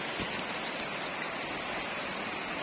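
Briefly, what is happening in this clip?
Fast mountain stream rushing over rocks and boulders: a steady, unbroken roar of white water.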